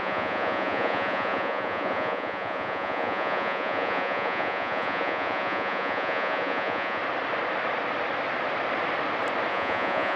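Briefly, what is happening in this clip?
Steady roar of giant icebergs collapsing into the sea, with churning ice and water.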